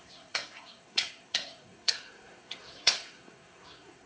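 Metal spoon and fork clinking and scraping against a ceramic plate during a meal. There are about seven sharp clinks, each with a short ring, and the loudest comes about three seconds in.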